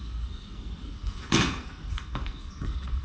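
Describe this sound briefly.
Baseball bat striking tossed balls in quick toss-batting practice.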